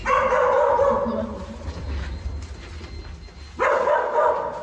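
Dalmatian giving two long, drawn-out whining calls, one at the start and a shorter one about four seconds in, as dogs do when excitedly greeting people coming in.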